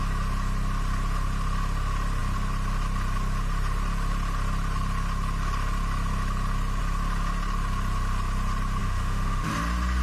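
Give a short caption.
Gasoline engine running on a test stand, idling steadily.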